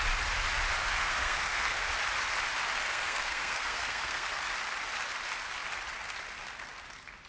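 Theatre audience applauding, the applause slowly fading and dying away near the end.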